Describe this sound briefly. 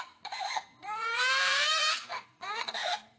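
Amazon parrot mimicking a baby crying: a run of about six loud wailing cries with short breaks between them. The first cries rise in pitch and the last ones waver up and down.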